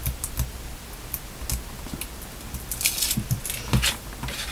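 Sheets of paper and card handled and shifted on a cutting mat: scattered light rustles, crackles and taps, busier in the last couple of seconds, with a soft thump as the paper is set down.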